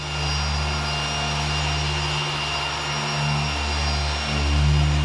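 Handheld electric car polisher running on the car's paint during a one-step polish, a steady motor hum with a thin high whine, swelling louder about four and a half seconds in.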